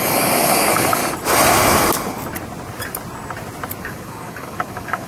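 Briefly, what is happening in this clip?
Light clicks and taps of brass clock-movement parts and a metal pivot-locator tool being handled while the movement is reassembled.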